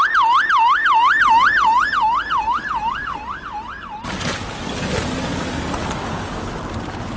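Ambulance siren in a fast wail, rising and falling about three times a second and slowly fading. It cuts off suddenly a little past halfway and is followed by a steady rushing noise.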